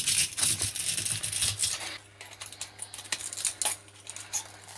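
Glass inside a metal-cased valve being broken up with pliers: quick sharp clinks and crunches of glass against the metal can. The clinks are dense for about the first two seconds, then come as scattered clicks.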